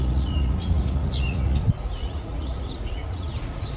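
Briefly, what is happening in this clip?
Several small birds calling and singing: chirps, short trills and rapid runs of repeated notes, one after another.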